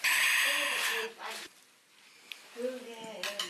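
A person slurping broth from a bowl: one loud sip lasting about a second, then a shorter, softer one.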